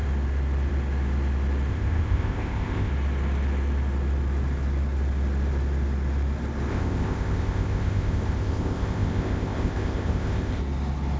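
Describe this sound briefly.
Light aircraft's piston engine and propeller running steadily in cruise, heard loud inside the cockpit as a constant low drone.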